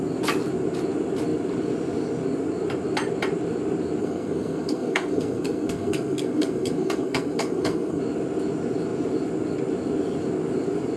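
Hand hammer tapping a steel hook-knife blade on the horn of an anvil, about fifteen light strikes in short groups, bending the blade into its hook curve; the strikes stop about seven and a half seconds in. A steady low hum runs underneath.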